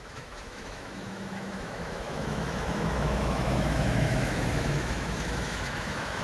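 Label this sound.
car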